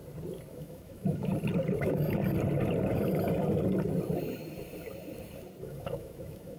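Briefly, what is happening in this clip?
Scuba diver breathing underwater through a regulator.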